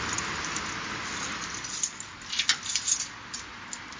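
A bunch of keys jangling and clinking in a hand at a gate lock, coming in quick clusters of small metallic clicks, busiest from about a second in until shortly before the end.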